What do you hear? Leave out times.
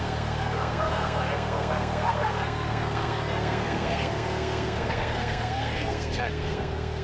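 Small outboard motor on an inflatable dinghy running steadily at speed, a constant low engine drone with no change in pitch.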